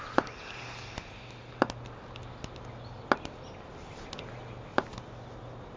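Slow, even footsteps of hard-soled shoes: sharp taps about every three-quarters of a second, alternating louder and softer, over a faint low hum.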